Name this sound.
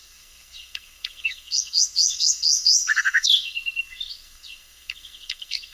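bird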